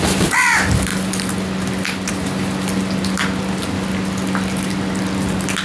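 A house crow caws once, a short harsh call about half a second in. Afterwards come a few faint sharp clicks of beaks pecking grain on concrete, over a steady low hum.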